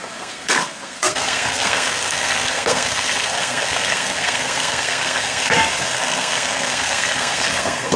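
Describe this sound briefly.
Chopped chayote frying in a wok, sizzling as a metal ladle stirs it, with the ladle scraping and clinking against the pan.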